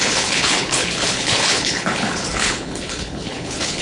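Small plastic Playmobil toy parts being handled and fitted together by hand: light rustling and clicking, with one sharper click about two and a half seconds in.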